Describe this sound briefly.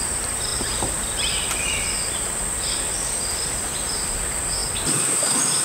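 Forest insect chorus.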